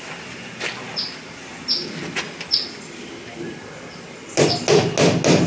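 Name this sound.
hammer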